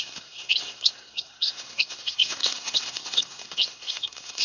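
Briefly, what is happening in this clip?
Days-old chicks and ducklings peeping.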